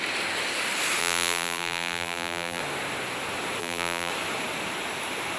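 Ocean surf washing onto the beach: a steady rush of breaking waves, swelling slightly about half a second in.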